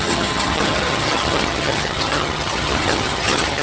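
Long leather-look coat being swung on over the shoulders and pulled into place: irregular rustling and small clicks, over a steady low hum.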